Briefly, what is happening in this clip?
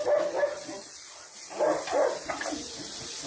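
Dogs barking in a kennel run.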